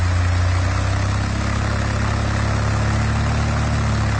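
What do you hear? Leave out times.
Jabiru 3300 six-cylinder aircraft engine with Rotec liquid-cooled heads, driving its propeller on the ground during its first test run. Its speed wavers.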